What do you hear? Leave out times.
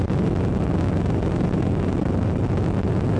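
Motorcycle engine running steadily at road speed, heard from the bike itself, under heavy wind rush on the microphone.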